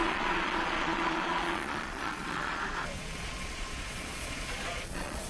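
Steady mechanical hiss and hum of machinery, with the sound changing abruptly about three seconds in and again near the end.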